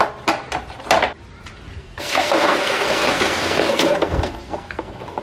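Several sharp clatters of hard plastic toys knocking in a plastic basin. About two seconds in, water poured from a steel bowl splashes into the basin over the toys, loud for a couple of seconds and then easing.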